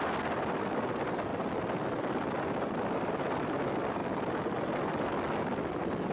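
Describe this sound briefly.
UH-60 Black Hawk helicopter in flight, heard from aboard: a steady, loud noise of rotors and twin turboshaft engines.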